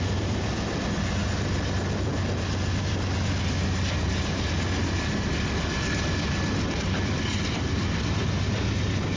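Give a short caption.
Two GE C40-9W diesel-electric locomotives passing close by with a deep, steady engine rumble, their wheels clicking over the rail joints.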